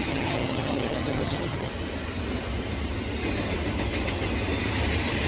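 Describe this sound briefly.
Double-stack intermodal container freight train rolling past.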